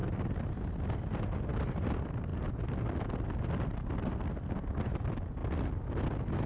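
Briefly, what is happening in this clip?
Wind buffeting a GoPro action camera's microphone.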